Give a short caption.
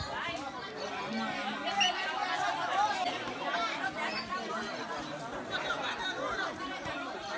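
Many overlapping voices of footballers and onlookers calling and chattering across an open pitch during play, without clear words.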